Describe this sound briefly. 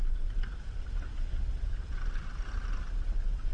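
Wind rumbling on the microphone and water rushing along the hulls of a sailing catamaran under way.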